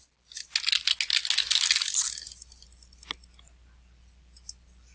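Typing a short word on a computer keyboard, a quick run of keystrokes lasting about two seconds, followed by a single click and then two clicks in quick succession near the end, like a mouse clicking.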